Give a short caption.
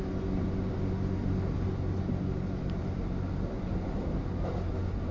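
Kintetsu 3200 series electric train running on the line.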